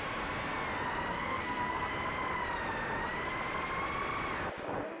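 An LS210 racing quadcopter's brushless motors and DAL 5045 props whining over rushing wind on the onboard camera, the pitch wavering as the throttle changes. Near the end the throttle drops off briefly: the whine sinks low and quieter, then climbs back up.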